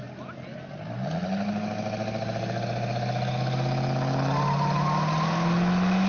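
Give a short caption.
A car engine revved hard and held at high revs, with squealing tyres, during a street burnout.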